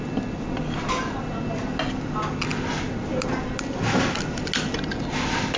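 A few sharp clicks and clinks of a crab claw and spoon being handled on a ceramic plate, the loudest a little after four and a half seconds in and again about a second later, over a low steady room hum.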